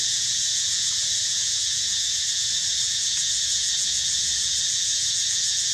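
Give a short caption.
A chorus of insects keeps up a steady, high-pitched shrill drone that does not change, with a low rumble underneath.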